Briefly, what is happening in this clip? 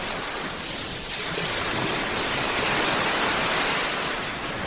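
Sea waves washing onto a beach.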